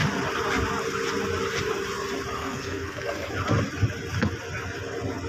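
A few sharp clicks and a louder knock about four seconds in, from hands handling the open boot of a hatchback, over a steady low hum.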